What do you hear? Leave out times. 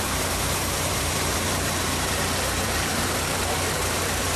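Car engine idling steadily.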